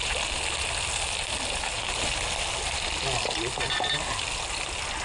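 Fish frying in hot oil in a wok: a steady sizzle with scattered small pops and crackles.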